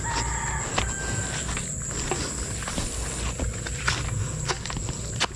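Footsteps and rustling of someone walking through grass and brush, with irregular soft clicks and knocks, over a steady low rumble and a thin, steady high-pitched whine.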